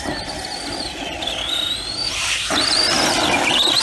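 High-pitched whine of an RC truck's brushless electric motor (HPI 4000kv in an Arrma Senton 4x4), rising and falling in pitch with the throttle, with drivetrain and tyre noise on grass. It grows louder over the last second and a half as the truck drives up close, and the whine climbs sharply near the end.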